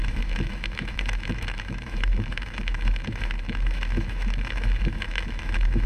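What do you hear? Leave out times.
Heavy rain pelting a moving car's roof and windshield, over the steady hiss of tyres on a flooded road and a low rumble of the car in motion, heard from inside the cabin.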